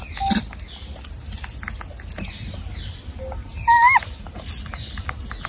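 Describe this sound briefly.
Baby rhesus macaque picking nuts and popcorn from a hand and chewing them, with soft crunches and small clicks. Animal calls come from the background.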